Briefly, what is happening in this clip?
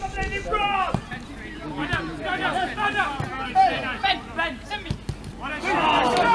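Footballers and onlookers shouting and talking on the pitch, unclear and off-microphone.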